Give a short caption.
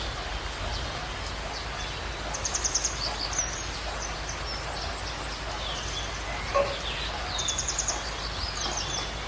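Steady hiss of heavy rain with wild birds calling over it.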